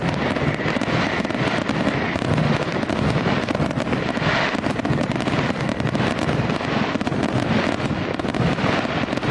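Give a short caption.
Aerial fireworks going off in a dense barrage: continuous crackling and popping bursts.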